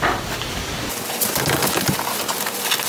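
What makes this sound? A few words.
fabric rustle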